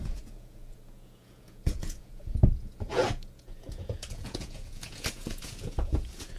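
A sealed box of Leaf Trinity baseball cards being opened by hand: a few knocks as it is handled, a tear about three seconds in, then crinkling of clear plastic wrapping.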